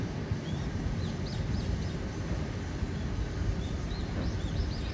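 Hakone Tozan Cable Car's new car pulling away from the station with a low steady rumble. Small birds chirp in quick series of high notes, about a second in and again from about four seconds in.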